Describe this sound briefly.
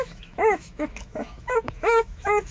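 Thirteen-day-old Tibetan mastiff puppies whimpering and squealing as they crawl at their nursing mother.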